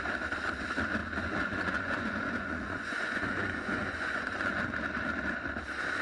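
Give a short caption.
Steady rushing of a snowboard sliding over snow, with wind on a camera mounted on the board's nose.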